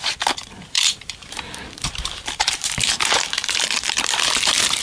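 Plastic cassette case being opened, with a sharp snap about half a second in, then the folded card insert crinkling as it is drawn out and handled.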